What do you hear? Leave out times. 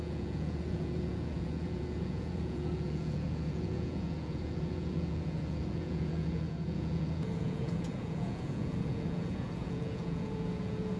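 Cabin noise of an Airbus A320neo taxiing, a steady engine hum with several held tones.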